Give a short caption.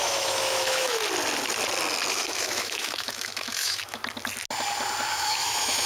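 RC model airplane's motor, its pitch falling several times as it throttles back and comes in to land.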